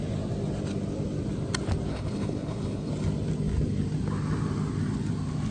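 Steady low rumble with a faint low hum running through it, and a few light clicks.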